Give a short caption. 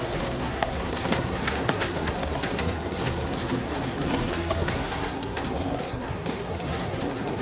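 Peter Witt streetcar running along the track, heard from the operator's cab: a steady rumble of steel wheels on rail.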